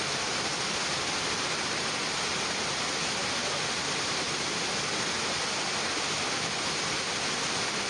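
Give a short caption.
Cheonjiyeon Waterfall's twin falls pouring into their plunge pool.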